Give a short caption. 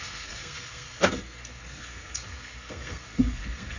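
Diced onion and potato frying in oil in a cast-iron pan, a steady sizzle. A few sharp knocks of kitchenware handled on a wooden cutting board cut across it.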